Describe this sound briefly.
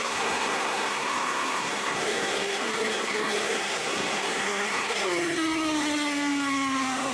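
BMW S1000RR's inline-four engine heard at track speed from on the bike, with heavy wind rush.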